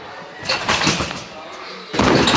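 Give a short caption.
Thuds and bounces of gymnasts landing on trampolines and gym mats, echoing in a large hall.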